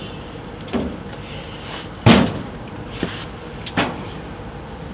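Metal lid of a gas grill being shut with a loud clang about two seconds in, with a few lighter knocks of handling the grill before and after.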